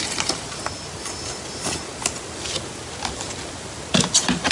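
Glossy Prizm basketball trading cards being flipped through by gloved hands: faint slides and ticks, then a quick run of four or five sharp clicks about four seconds in as cards are moved from the front of the stack to the back.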